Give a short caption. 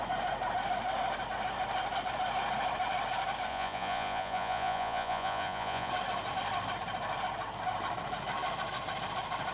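Farm tractor engine running steadily while driving a trailed Özyeşilyurt solid-manure spreader, its rear beaters throwing manure out. A steady high whine runs through it.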